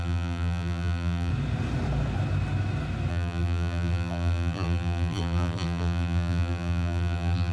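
Steady low hum from the stovetop as a covered stainless-steel pot of beef soup heats toward the boil, with a faint high steady tone and three sharp ticks about four and a half to five and a half seconds in.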